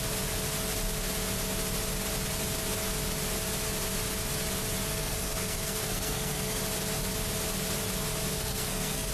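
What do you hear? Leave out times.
Room tone: a steady hiss with a low hum and two faint steady tones.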